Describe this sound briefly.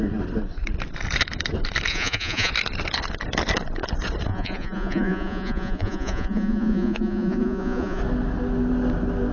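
A steady low rumble under muffled voices.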